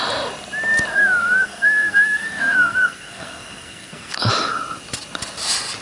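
A person whistling a short wavering tune in two phrases, starting about half a second in. A short breathy sound follows a little after three and a half seconds in.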